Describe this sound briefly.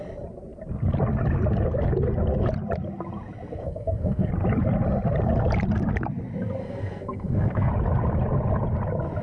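Scuba diver breathing through a regulator underwater.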